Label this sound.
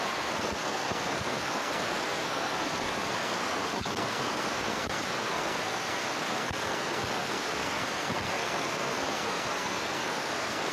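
rushing noise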